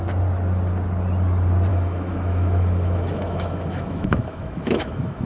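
Two sharp clicks at the start, then a car engine idling with a steady low hum that stops about four seconds in, followed by a couple of knocks near the end.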